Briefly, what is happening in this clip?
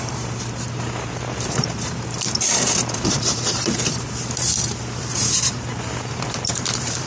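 A cat's paws scrabbling and batting at a cardboard box, in scattered short scratches and rustles with a few sharp taps, over a steady low hum.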